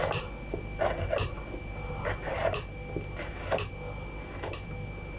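A small kitchen knife paring and trimming the stem of a king bolete (porcini) mushroom, a sharp cutting stroke about once a second with lighter scrapes between.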